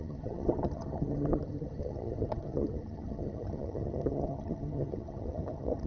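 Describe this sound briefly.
Underwater noise picked up by a camera held below the surface while snorkeling: muffled, uneven low water movement.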